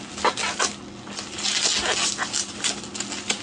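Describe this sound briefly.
Packing material crinkling and crackling by hand as an item is unwrapped, in irregular bursts with a few sharper crackles.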